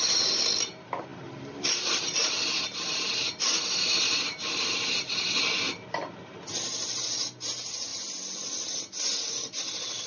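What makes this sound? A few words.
scraping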